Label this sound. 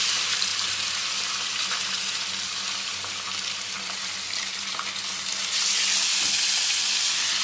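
frying fish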